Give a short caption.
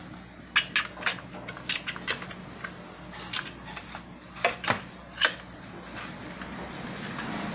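Hard plastic clicking and tapping as a thermostat's capillary tube is worked into a refrigerator's plastic thermostat housing.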